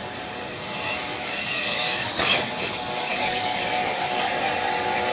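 A six-wheel-drive robot's electric drive motors whine steadily, growing louder about a second in as it comes closer. A brief knock sounds about two and a half seconds in.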